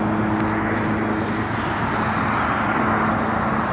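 Steady distant engine hum over outdoor background noise, the low drone fading out near the end.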